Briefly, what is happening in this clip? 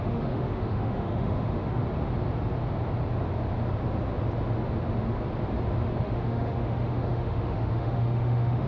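BMW E92 M3's naturally aspirated 4.0-litre V8 under way.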